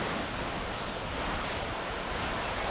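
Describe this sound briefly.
Baltic Sea waves breaking on the shore, with wind buffeting the microphone.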